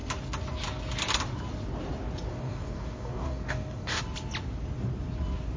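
Shop-floor ambience: a steady low hum and a faint steady tone, with scattered sharp clicks and a short squeak, a cluster in the first second or so and a few more about four seconds in.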